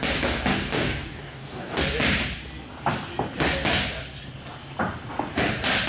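Boxing gloves striking focus mitts: a run of sharp smacks at an uneven pace, some landing in quick pairs.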